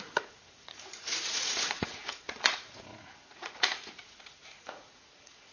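Handling noise from a large papier-mâché puppet being moved about: cloth rustling, with a rustling stretch in the middle and several sharp clicks and knocks scattered through.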